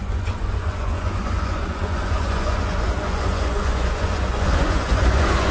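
Tatra 613's air-cooled V8 engine running at idle: a steady low rumble, a little louder near the end.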